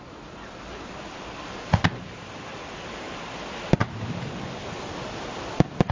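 Aerial firework shells bursting with sharp bangs over a steady background hiss: a double bang about two seconds in, another about two seconds later, and a quick run of several near the end.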